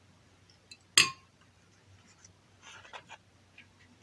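A spoon spreading mole sauce onto a split bun. There is one sharp tap about a second in, then soft scraping and handling noises.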